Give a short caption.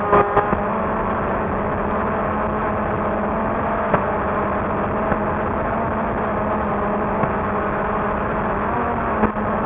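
DJI Phantom quadcopter's electric motors and propellers whirring steadily, heard from the camera mounted on the drone, the pitch wavering up and down as it manoeuvres.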